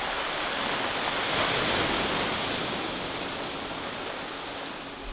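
Surf breaking on a beach. The wash of a wave swells about one and a half seconds in and then eases off.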